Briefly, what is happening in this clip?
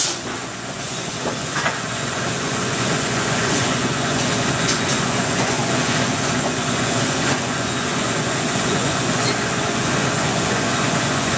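Steady hum and whir of injection molding presses and robotic part-handling equipment running on a factory floor.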